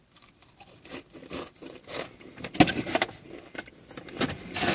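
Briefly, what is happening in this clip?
Paper fast-food bag and wrapper rustling and crinkling in short bursts as food is taken out.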